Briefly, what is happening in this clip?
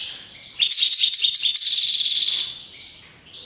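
European goldfinch singing.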